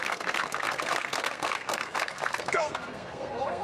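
A quick, dense run of sharp claps from spectators clapping along with a vaulter's run-up, lasting about two and a half seconds, then faint voices in the background.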